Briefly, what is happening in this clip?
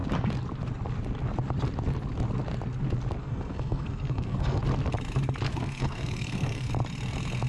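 Wind buffeting the microphone with a steady low rumble as a mountain bike rolls along a dirt trail, the tyres crunching and the bike rattling in quick knocks over rough ground.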